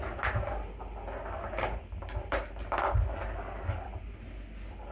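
Kittens pawing at and scrambling over a plastic ball-track cat toy: a handful of scattered sharp plastic clicks and knocks, with small rustles in between.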